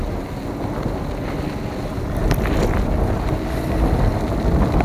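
Wind buffeting the microphone of a moving e-bike, with a low steady rumble that grows a little louder about two seconds in, and a few sharp knocks.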